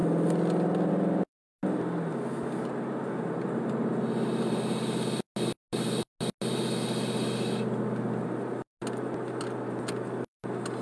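Car engine and road noise heard from inside the cabin, a steady hum that drops in pitch about two seconds in, with a hiss in the middle and several brief cut-outs of the sound.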